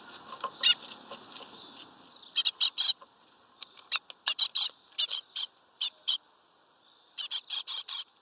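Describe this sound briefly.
Great tit pecking at the wooden perch with its bill.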